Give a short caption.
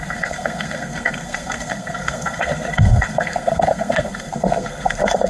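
Underwater sound picked up by a submerged camera.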